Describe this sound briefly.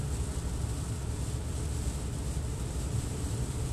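Steady road noise inside the cabin of a car travelling at about 45 mph on a wet, slushy road: a low rumble under a hiss that sounds like rain.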